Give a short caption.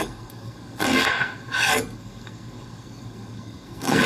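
Kitchen knife cutting zucchini and carrots on a plastic cutting board.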